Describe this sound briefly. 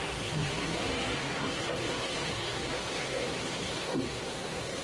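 Ford L9000 dump truck's diesel engine running steadily with a broad hiss over it, as the truck backs along while tailgate-spreading gravel.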